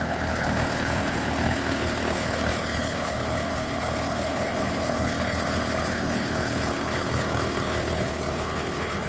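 Motorised knapsack power sprayer's small engine running steadily while herbicide mist is sprayed from its wand.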